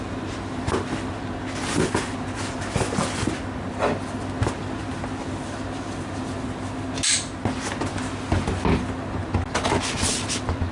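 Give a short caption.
A cardboard parcel handled with gloved hands: scattered taps, knocks and rustles of the box being turned over and set down.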